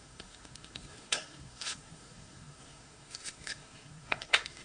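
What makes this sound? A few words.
eyeshadow scraping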